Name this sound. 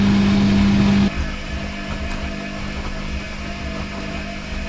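washing machine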